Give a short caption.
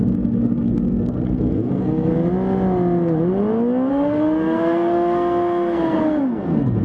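A vehicle engine idling at a stop and being revved.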